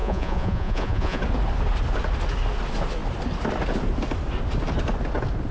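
A 4x4 rolling down a loose gravel track: tyres crunching and popping over stones, many short ticks and clicks over a steady low rumble.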